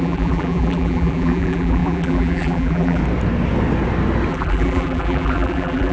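Tugboat's diesel engines running steadily under load while assisting a ship, a deep, even drone.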